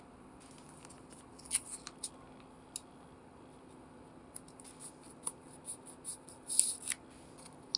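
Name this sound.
food sachet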